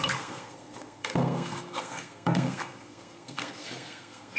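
Three dull knocks about a second apart as a glass bowl is worked against a worktop and a plastic scraper scrapes risen yeast dough out of it onto the floured counter, with softer rubbing between the knocks and a brief high squeak near the end.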